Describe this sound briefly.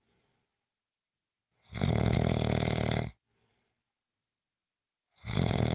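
A person snoring in an even rhythm.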